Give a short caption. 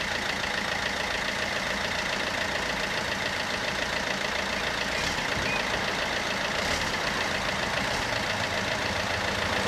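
The two electric bells of an Italian FS 64 level crossing ringing rapidly and without a break while the barriers are down, over cars idling at the barrier.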